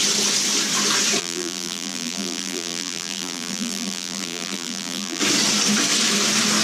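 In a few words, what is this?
water tap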